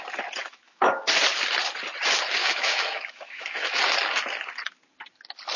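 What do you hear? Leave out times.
Packing material rustling and crinkling in irregular bursts as items are lifted out of a moving box.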